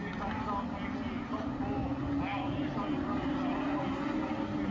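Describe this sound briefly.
Several autograss race cars racing on a dirt oval, their engines held at high revs in one loud, steady note.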